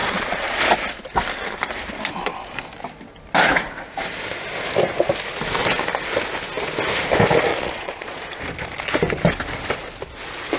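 Plastic bin bags, wrappers and paper rubbish rustling and crinkling as gloved hands rummage through them, with irregular sharp crackles and knocks. The loudest crack comes about three seconds in.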